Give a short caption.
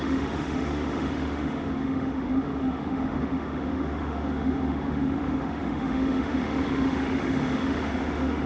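Electric commuter train heard from inside the passenger car while running at speed: a steady rolling rumble with a constant running hum.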